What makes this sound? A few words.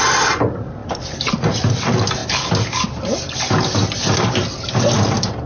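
tap water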